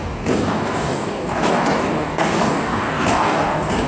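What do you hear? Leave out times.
Beach tennis paddles hitting the ball in a rally.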